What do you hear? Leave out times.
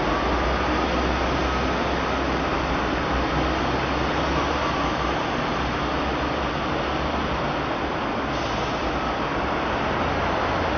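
Steady rumble of distant road traffic, even and unbroken.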